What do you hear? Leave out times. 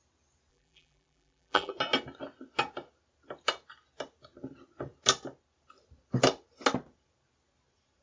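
Steel bolt of a Danish Krag-Jørgensen model 1889 rifle, with its internals fitted, sliding into the receiver and being worked closed.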